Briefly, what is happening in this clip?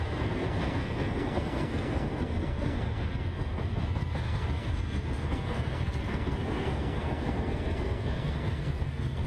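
A long freight train of covered hoppers, coal gondolas and refrigerated boxcars rolling past close by: a steady, loud noise of steel wheels on the rails, with scattered clicks of wheels over rail joints.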